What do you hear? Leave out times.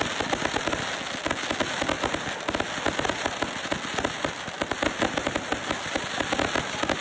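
Consumer fireworks going off.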